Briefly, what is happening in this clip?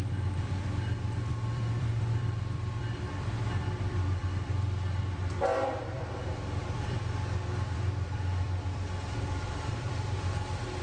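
Florida East Coast freight train passing at speed: its diesel locomotives run with a deep steady drone and the horn sounds in long held tones.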